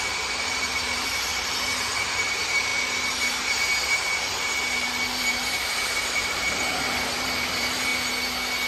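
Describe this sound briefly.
Electric air blower running steadily with a high whine, used to clear dust off a sanded floor ahead of the final epoxy coat.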